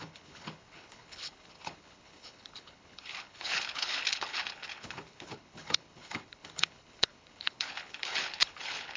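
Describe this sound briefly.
A ragdoll cat's paws scratching and raking cat litter in a hooded litter box: crisp, quick clicks of litter granules alongside short scraping sweeps. It comes in bouts.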